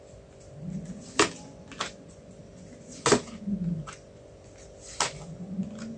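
Tarot cards being slid off the deck and laid down on the spread: a handful of soft card clicks and taps, the sharpest three about two seconds apart.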